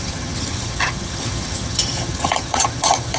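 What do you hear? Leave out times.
Scattered small clicks and taps of plastic makeup containers, caps and compacts being handled and set down.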